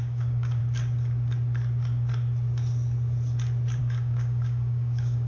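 Wooden peppermill grinding black pepper: a run of quick, irregular crunching clicks, over a steady low hum.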